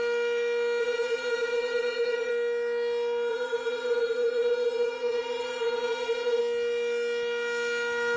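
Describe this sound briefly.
Sentry 10V outdoor warning siren sounding the steady Alert signal.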